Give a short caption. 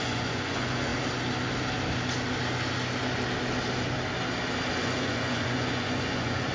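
Hitachi 670 LCH excavator's diesel engine running steadily under load, a constant low hum, with occasional knocks and crunches of demolition debris.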